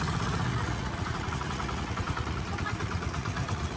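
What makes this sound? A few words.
boat engine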